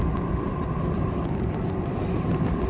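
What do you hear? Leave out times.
Odakyu 8000 series electric train running, heard from the driver's cab: a steady low rumble with a constant tone and many quick clicks from the wheels on the track.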